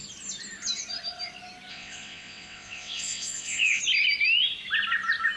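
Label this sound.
songbird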